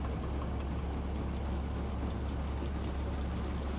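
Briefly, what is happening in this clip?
Combine harvester running steadily under load while harvesting, a constant deep engine drone with machinery noise over it.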